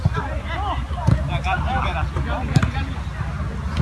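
A football being kicked twice: two sharp thuds about a second and a half apart, amid players' distant shouts and calls.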